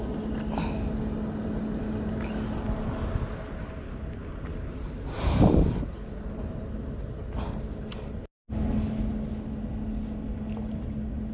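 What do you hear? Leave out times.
A steady low motor hum.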